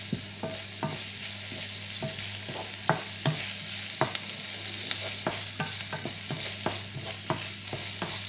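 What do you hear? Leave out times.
Diced lardons and onions sizzling in a frying pan while a wooden spatula stirs them, scraping and knocking on the pan in quick, irregular clicks over a steady hiss.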